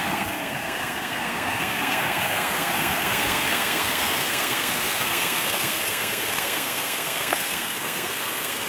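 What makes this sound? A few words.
river rapids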